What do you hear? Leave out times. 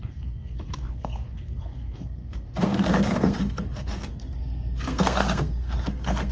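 Freezer frost being scraped and crunched: many small crackles over a steady low hum.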